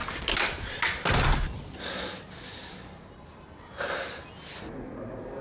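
Furniture knocked as a man gets up abruptly: two sharp knocks and then a heavy thud about one and a half seconds in, followed by quiet room tone with a brief soft breath-like noise about four seconds in.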